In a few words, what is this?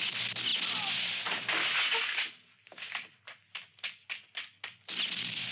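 gunshot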